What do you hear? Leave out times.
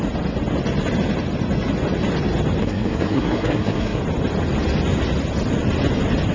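Freight train cars rolling past at close range: a steady, loud rumble of steel wheels on the rails.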